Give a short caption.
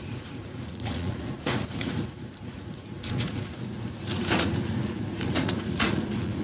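Light rustling and scattered sharp clicks of hands pulling and knotting twine cord to tie off a hammock's suspension lines, over a low steady hum.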